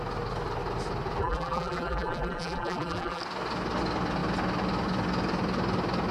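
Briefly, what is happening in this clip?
Mercedes-Benz Vario 815D bus's diesel engine idling steadily.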